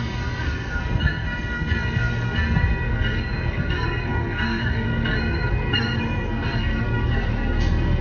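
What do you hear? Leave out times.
Nippon Sharyo diesel multiple unit, driven by Cummins QSK19 diesel engines, pulling into a station with a low engine rumble that grows stronger as it comes alongside.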